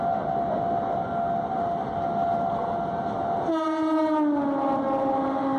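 WAP-7 electric locomotive's horn sounding one long continuous blast, its pitch dropping about three and a half seconds in as the locomotive passes at speed, over the steady running noise of a container freight train's wagons.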